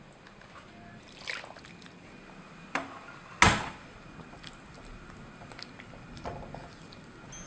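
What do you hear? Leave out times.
Wooden spatula scraping and knocking in a metal uruli while mashed dal and coconut paste are stirred, with soft sloshing of the thin mixture. A few scattered knocks.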